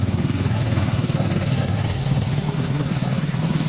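Motorized outrigger pump boat's engine running steadily as the boat passes close by, a low, rapidly pulsing engine note.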